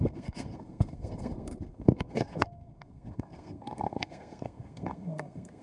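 Handling noise: irregular clicks, knocks and scraping as the camera is worked into the tight space of an HVAC air handler cabinet, rubbing and bumping against it.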